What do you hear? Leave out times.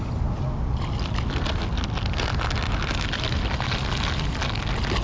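Wind buffeting an outdoor camera microphone, a steady uneven rumble, with scattered faint crackles and ticks over it.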